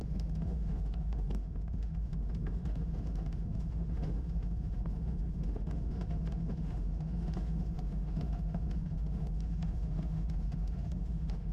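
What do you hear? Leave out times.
Bicycle tyres rolling over a loose gravel track, crackling on the stones, under a steady low rumble of wind and road vibration on the camera's microphone.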